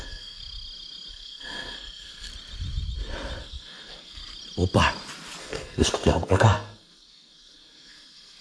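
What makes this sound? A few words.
crickets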